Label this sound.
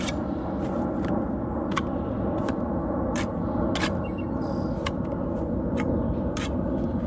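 trowel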